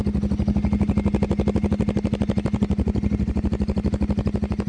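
Bajaj Pulsar 125 BS6's single-cylinder engine idling at about 1000 rpm, heard close at the exhaust: a steady, even beat of exhaust pulses.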